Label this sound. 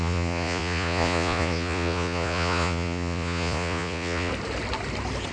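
river water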